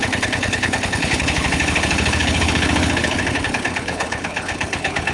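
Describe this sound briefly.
A vehicle engine running with a rapid, even beat.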